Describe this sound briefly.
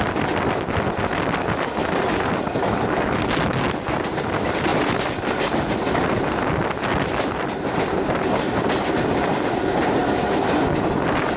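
Siemens EMU suburban local train running at speed, heard from its open doorway: a steady rumble with wheels clattering over the rail joints.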